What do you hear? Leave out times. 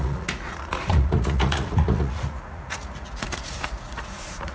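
Handling noise: soft thumps and small clicks as a sneaker is turned in the hands and put down.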